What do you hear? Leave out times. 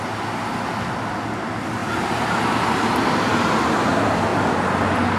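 Road traffic passing through an intersection.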